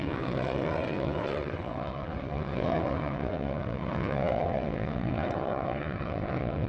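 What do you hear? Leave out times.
F/A-18 Hornet-type fighter jet's twin engines making a loud, steady rush as the jet flies a display pass overhead, with a slowly sweeping, phasing tone as it moves across the sky.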